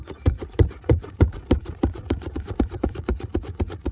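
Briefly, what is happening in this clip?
Cucumbers being slid back and forth over a plastic mandoline slicer into a stainless steel bowl.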